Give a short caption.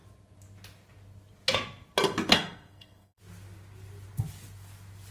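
Glass pot lid with a steel rim being handled and set onto a nonstick cooking pot.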